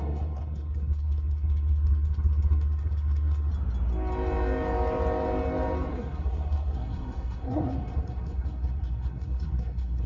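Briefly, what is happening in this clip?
Horn of the lead locomotive, BNSF 7234, sounding the grade-crossing pattern as the stack train approaches: two long blasts, a short one.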